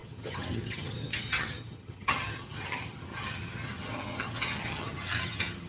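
A metal spatula clinking and scraping against a steel kadai as masala gravy with freshly added water is stirred. The clinks are scattered, with a low steady hum underneath that grows stronger in the second half.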